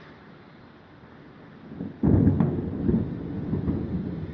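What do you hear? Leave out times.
Thunder.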